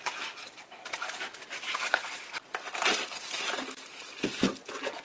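Plastic packaging crinkling and rustling as a multimeter in its plastic bag is handled and pulled out of a cardboard box, with scattered small clicks and scrapes of the cardboard.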